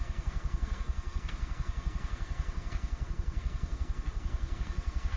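Steady low pulsing hum, about a dozen pulses a second, with a faint steady whine and a few faint clicks: the running noise of an old VHS camcorder recording.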